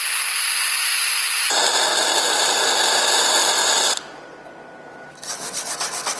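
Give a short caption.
Flux-cored arc of a MIG-200GP welder running gasless, crackling and sputtering as it lays a fillet bead on 8 mm steel.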